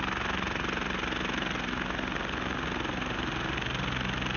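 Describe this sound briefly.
Bell 430 twin-turbine helicopter running on the ground with its four-blade main rotor turning: a steady turbine rush with a rapid, even rotor beat underneath and a thin high whine over it.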